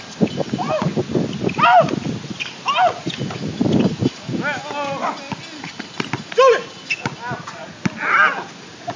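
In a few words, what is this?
ping pong ball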